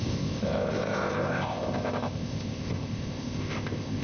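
Felt-tip marker dragged across paper, squeaking for about a second and a half, followed by a single light click a little before the end.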